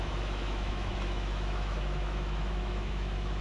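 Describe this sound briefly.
Engine of a 10.25-inch gauge miniature railway locomotive running steadily, a constant low hum.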